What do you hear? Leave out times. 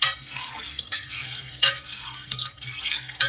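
Metal spoon stirring water with soaked basil seeds in a stainless steel bowl.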